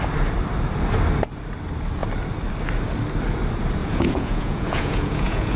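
Clicks and rustling from handling inside a tent, over a steady low hiss, with one louder click a little before four seconds in.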